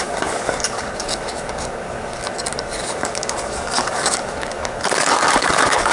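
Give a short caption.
A clear plastic kit bag crinkling as it is handled and pulled open, with the paper sheets inside rustling.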